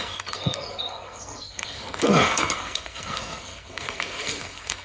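Footsteps crunching over dry leaf litter and fallen sticks, with irregular sharp twig snaps. About two seconds in comes a brief, louder sound that slides down in pitch.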